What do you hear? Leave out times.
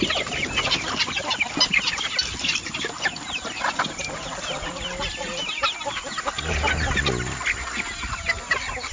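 A large flock of hens and roosters clucking and calling over one another.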